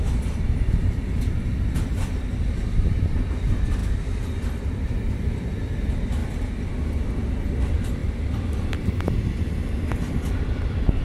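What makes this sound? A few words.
freight train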